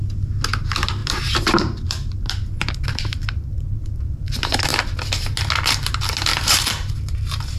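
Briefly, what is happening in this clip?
Brown paper wrapper torn open and crinkled by hand, in several short bursts, as a small round bar of soap is unwrapped, over a steady low hum.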